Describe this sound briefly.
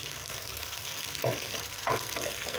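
Thick curry sauce sizzling steadily in a frying pan, with scattered clicks and scrapes of a spoon against the pan as peeled boiled eggs are dropped in and stirred.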